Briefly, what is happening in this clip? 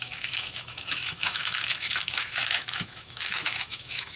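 Clear plastic bag crinkling as a clear plastic model-kit sprue is handled and slid back into it, with light scattered clicks of the plastic parts.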